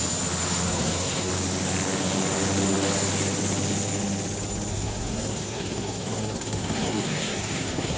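Marine One, a Sikorsky VH-3D Sea King helicopter, running: a steady rotor and turbine din with a thin, high turbine whine above it.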